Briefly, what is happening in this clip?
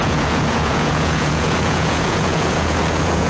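Onboard sound of a Trex 500 RC helicopter in flight: the rotor and motor make a steady droning hum under rushing wind.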